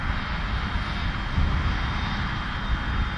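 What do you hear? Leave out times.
Case IH tractor's diesel engine running steadily under load as it pulls a loaded silage trailer through deep mud, a continuous low rumble.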